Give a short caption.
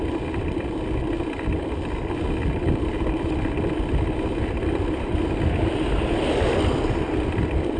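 Steady rumbling noise of riding a bicycle: wind on the microphone and road noise.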